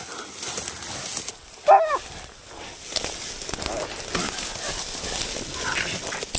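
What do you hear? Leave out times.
Leaves and branches rustling and snapping as someone pushes through thick brush.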